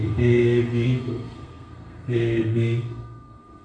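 Only speech: a man's voice drawing out two long, flat-pitched syllables, with quiet pauses between them.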